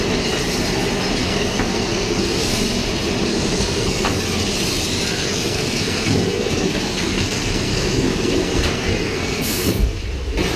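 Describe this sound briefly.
A ride train clattering and rumbling along its track, wheels and cars rattling steadily.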